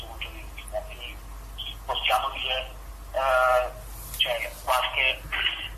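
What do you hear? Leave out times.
Speech only: a person talking over a telephone line, the voice thin and cut off above the midrange.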